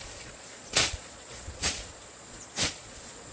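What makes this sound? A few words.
grass cutting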